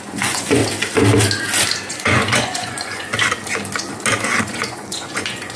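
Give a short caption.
Potato and chana dal kababs shallow-frying in hot oil in a pan, a steady sizzle.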